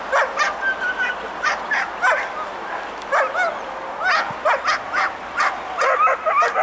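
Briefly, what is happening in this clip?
Dogs yelping and whining with many short, high-pitched cries, some with a sharp onset like a yip.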